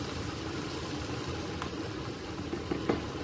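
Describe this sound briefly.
A little water poured into a hot pot of frying chicken and meatballs hits the oil with a loud hiss. It settles into a steady sizzling simmer.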